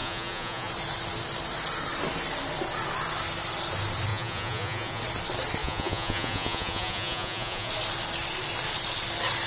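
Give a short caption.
Mutton liver gravy sizzling in a nonstick pan while a wooden spatula stirs it, with light scrapes and taps of the spatula on the pan.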